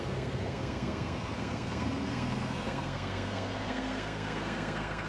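Road vehicle's engine running at low, steady speed while driving through town traffic, its pitch shifting slightly, over road and traffic noise.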